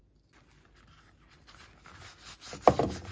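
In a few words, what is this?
water tap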